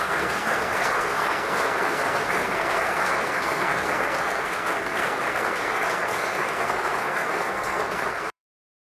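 A congregation of mourners applauding, many hands clapping in a steady, sustained ovation. The sound cuts off suddenly near the end.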